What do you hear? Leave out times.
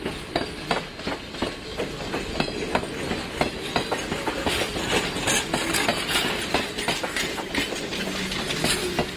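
Steam locomotive whistle blowing for a grade crossing.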